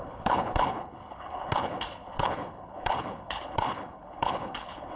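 Handgun shots fired at a steady competition pace: a quick pair about a third of a second apart, then single shots roughly two-thirds of a second apart, eight in all, each sharp crack followed by a short echo.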